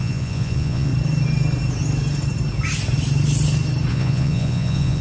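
Outdoor background with a steady low hum and a short, raspy, high-pitched animal call about three seconds in.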